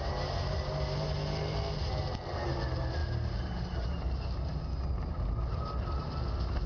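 Onboard sound of a Late Model stock car's V8 engine racing at high revs, then easing off about two seconds in, with its pitch falling as the car goes into a turn.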